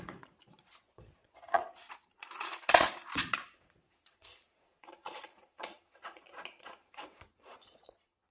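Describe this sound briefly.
Small metal parts and tools clinking and clattering as they are handled.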